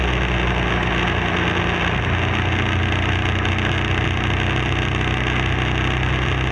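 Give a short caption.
BMW F650 motorcycle engine running at a steady cruising pace.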